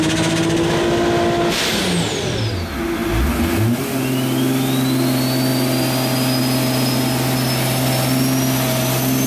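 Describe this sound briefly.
Turbocharged Toyota Supra 2JZ straight-six, run on a chassis dyno through a catted exhaust with a wastegate screamer pipe.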